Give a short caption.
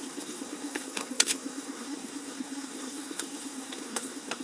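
Chicken pieces shallow-frying in oil in a stainless steel skillet: a steady sizzle with scattered pops and crackles, over a constant low hum.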